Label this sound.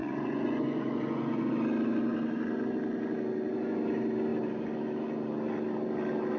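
vehicle engine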